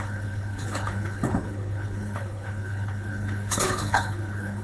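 Stand mixer running steadily with a low hum as it kneads pierogi dough, while a few clinks and knocks of utensils on a steel counter sound over it, the sharpest around four seconds in.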